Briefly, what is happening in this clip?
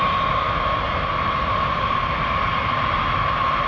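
B-52H Stratofortress taxiing, its eight Pratt & Whitney TF33 turbofan engines running with a steady high whine over a broad roar.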